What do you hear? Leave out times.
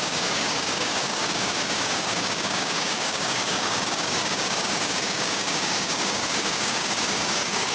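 Waterfall falling into a rocky river pool.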